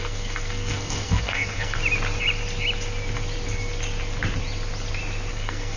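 Chopped onions frying in hot oil in a pan, a light crackle with scattered pops, under a steady low hum. Birds chirp in the background from about a second in until about three seconds in.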